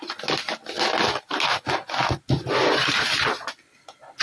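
Paper sheets and a binder's plastic sleeve rustling and crinkling as they are handled, in a string of short rustles with a brief pause near the end.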